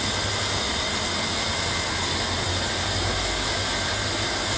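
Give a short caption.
Handheld hot-air plastic welding gun running steadily: its blower makes a constant rushing hiss with a steady high whine as it blows hot air to weld vinyl floor covering.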